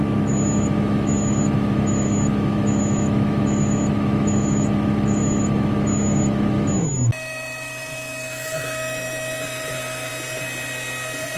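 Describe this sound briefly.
Komatsu excavator's six-cylinder turbo-diesel running steadily at high rpm, about 2,070 rpm, heard from inside the cab.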